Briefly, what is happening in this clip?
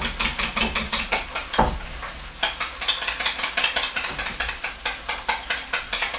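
Metal spoon stirring katsu sauce in a bowl, scraping the sides in a rapid steady rhythm.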